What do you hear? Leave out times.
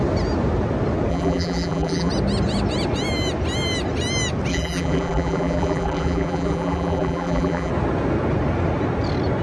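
Steady ocean surf washing over a wide, flat beach.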